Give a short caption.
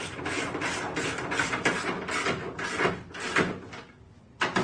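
Hand tools and metal parts being handled in a car's engine bay while the radiator is fitted.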